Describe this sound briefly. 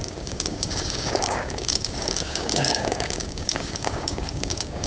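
Irregular snapping, crackling and rustling of dead twigs and small branches being broken and handled while gathering firewood in the snow.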